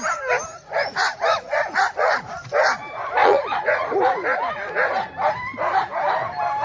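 A pack of harnessed sled huskies yipping and barking together, many short rising-and-falling yelps overlapping several times a second without a break.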